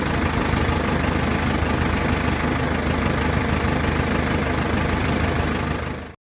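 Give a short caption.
Backhoe's diesel engine running steadily.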